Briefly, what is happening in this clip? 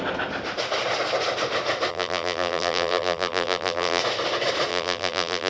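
3-foot narrow gauge freight cars rolling steadily past.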